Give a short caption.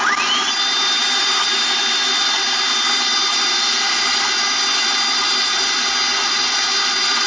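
CNC router spindle with a small end mill cutting a wooden knife-handle scale: a steady high machine whine.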